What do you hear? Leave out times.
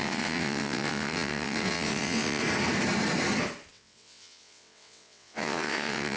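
Propane torch on full flame, a loud steady rush, in four stretches.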